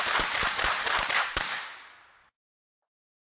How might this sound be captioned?
9MM and 38 CLOTH443466 squidge316 iron-whoosh
This is a 9mm in the left hand and a .38 in the right hand being fired simultaneously. They are assigned to the left and right speakers for full effect.